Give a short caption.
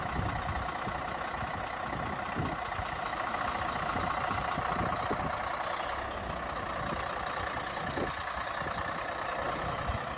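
Heavy truck engine running steadily.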